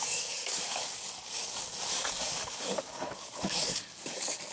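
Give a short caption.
Plastic wrapping rustling and a cardboard box scraping and knocking as a boxed 12 V refrigerator/freezer is tugged out of its carton, with a scatter of short knocks.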